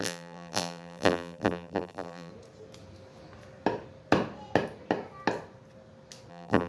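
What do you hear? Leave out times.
Heavy meat cleaver chopping mutton on a round wooden log chopping block. About sixteen sharp chops come in three quick runs, each a hard knock of the blade through the meat into the wood.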